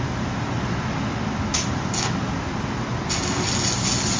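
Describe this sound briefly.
Stick-welding arc on cast iron with a 2.6 mm cast iron electrode.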